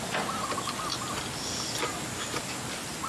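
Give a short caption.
Birds calling faintly: two short wavering calls, with a few light clicks between them.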